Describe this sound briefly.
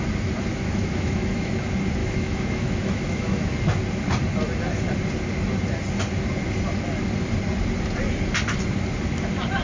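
Steady cabin noise inside a Boeing 767 taxiing.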